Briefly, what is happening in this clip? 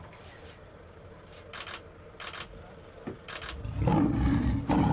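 Male lion roaring.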